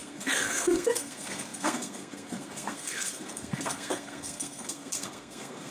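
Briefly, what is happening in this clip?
Small dog scuffling and pawing at the carpet, a run of short scratchy rustles.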